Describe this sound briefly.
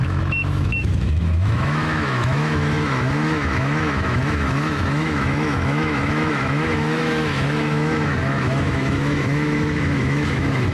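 Snowmobile engine running hard as the sled is ridden through snow, its pitch rising and falling over and over as the throttle is worked.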